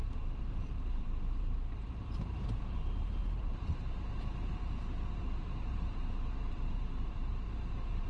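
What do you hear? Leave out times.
Car driving through town at moderate speed, heard from inside the cabin: a steady low engine rumble and tyre noise on the road.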